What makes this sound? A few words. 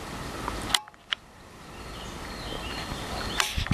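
airsoft gun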